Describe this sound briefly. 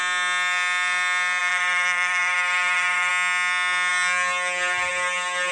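Simplex 4903 electromechanical fire alarm horns sounding continuously, a loud, steady blare with no pulsing: the continuous general-alarm signal from the fire alarm panel.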